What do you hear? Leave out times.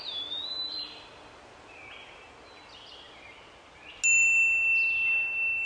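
Songbirds singing repeated phrases of quick high chirps and a whistled note.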